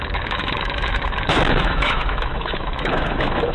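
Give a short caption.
A car's engine and road noise, heard inside the cabin through a dash cam.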